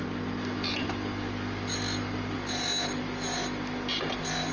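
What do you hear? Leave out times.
Jones & Shipman 540 surface grinder running with a steady hum, while its freshly dressed wheel skims a steel flange in repeated short hisses of grinding. A few sharp clicks are heard along the way.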